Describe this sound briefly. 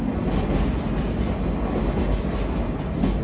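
Sagano Romantic Train rolling along the track, heard from its open-air car: a steady rumble of wheels on rail, with irregular clicks and knocks from the rails.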